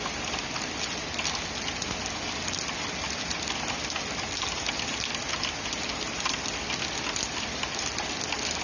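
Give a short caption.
Steady rain falling, a dense patter of drops hitting a surface.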